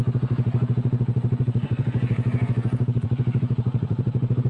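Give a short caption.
Yamaha Aerox 155 scooter's single-cylinder engine running through an F2Racing CL M stainless aftermarket exhaust.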